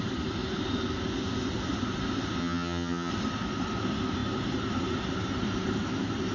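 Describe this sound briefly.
Boeing 777 airliner's jet engines running at power as the airliner rolls along the runway. The noise grows steadily louder.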